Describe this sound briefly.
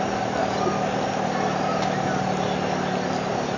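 Federal Signal Model 5 rooftop civil-defence siren sounding a steady held tone, with a few faint clicks over it.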